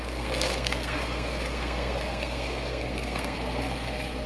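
Thin plastic film wrappers crinkling and crackling as processed cheese slices are peeled out of them by hand, over a steady background hiss and low hum.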